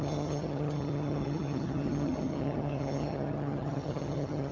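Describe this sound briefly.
Ilyushin Il-76TD-90VD's four PS-90A-76 turbofan engines running during the landing rollout.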